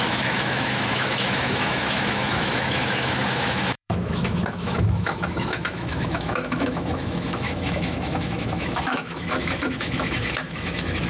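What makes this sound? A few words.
tap water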